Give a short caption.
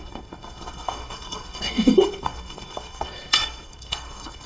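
Buckwheat cold noodles and thick spicy sauce being mixed with chopsticks and a spoon in stainless steel bowls.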